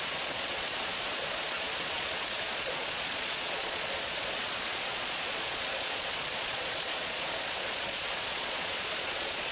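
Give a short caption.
Heavy rain falling on a pond's surface: a steady, even hiss with no breaks.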